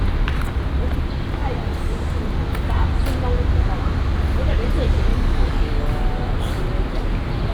Jinghua Park, Datong Dist., Taipei City - in the Park
in the Park, Traffic sound, sound of birds, Child